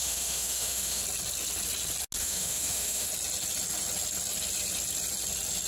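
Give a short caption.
Steady hiss of running water, like a kitchen tap left on.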